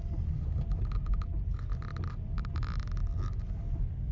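Car driving slowly on a wet, storm-littered road, with a steady low rumble of engine and tyres. Between about one and three and a half seconds in come several bursts of rapid crackling hiss as the tyres roll through water and debris.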